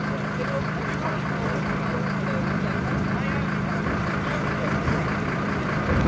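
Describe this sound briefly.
An engine running steadily with a low, even hum.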